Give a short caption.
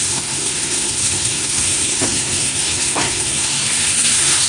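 Egg halves, onions and spices frying in oil in a stainless steel kadai on a low flame, with a steady sizzle. A slotted spatula stirs and scrapes the pan, giving a few sharp clicks against the metal.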